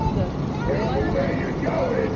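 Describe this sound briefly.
Children's voices calling outdoors.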